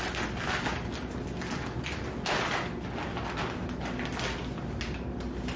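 Plastic zip-top bag crinkling and rustling as a wet catfish fillet is shaken in dry seasoning mix inside it, loudest at the start and then quieter, with one sharp click about two and a half seconds in.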